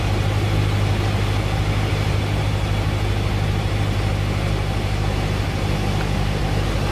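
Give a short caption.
Cessna 172's four-cylinder piston engine and propeller running steadily, heard inside the cabin.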